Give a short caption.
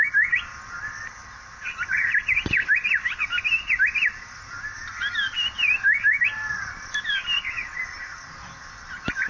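Asian paradise flycatcher calling.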